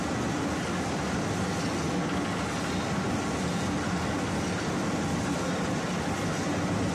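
Wood pellet mill running while it produces pellets onto the conveyor belt below: a loud, steady machine din with a constant hum.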